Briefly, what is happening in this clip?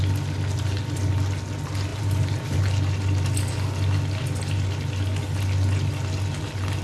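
Chicken pieces cooking in hot ghee and spice masala in a pan: a soft sizzle with occasional crackles over a steady low hum.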